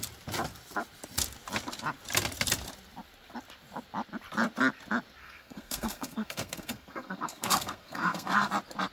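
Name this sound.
duck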